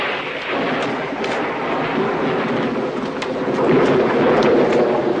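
Steady rain with a low rumble beneath it and scattered small knocks.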